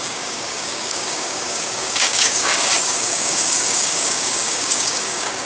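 Water hissing and spraying out of the vacuum breaker on an outdoor hose spigot as the tap is turned on, getting louder about two seconds in.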